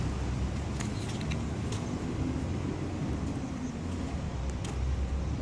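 Longboard wheels rolling over a concrete court: a steady low rumble, with a few short sharp clicks scattered through it.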